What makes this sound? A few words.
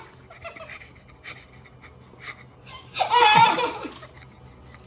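voice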